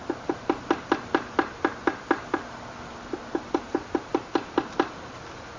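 Red-bellied woodpecker pecking at the entrance hole of a wooden nest box, testing it as a nest site. It gives two runs of sharp taps at about four or five a second, about a dozen and then, after a short pause, about nine more.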